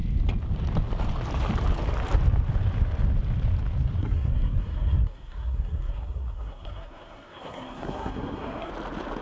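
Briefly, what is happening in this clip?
Heavy wind buffeting and rolling rumble on a camera microphone carried on an electric fat-tyre off-road wheelchair moving over a gravel trail.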